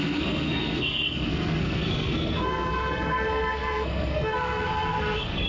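Vehicle horns honking over a steady traffic rumble, with two longer horn blasts a little past halfway and shorter, higher beeps around them.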